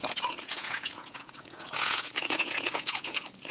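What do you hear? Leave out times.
Close-miked eating sounds of an Indian curry-and-rice meal: chewing with frequent short crunching bites.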